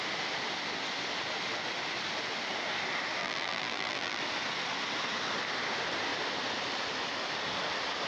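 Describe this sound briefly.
Small seasonal waterfall cascading over rock close by: a steady, loud rush of falling water.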